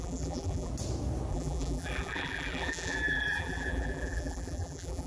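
A rooster crowing once, a call of about three seconds starting about one and a half seconds in, faint over a low steady background rumble.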